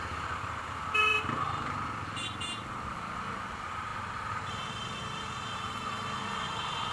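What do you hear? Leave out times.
Vehicle horns honking in heavy motorcycle traffic over a steady bed of engine and road noise.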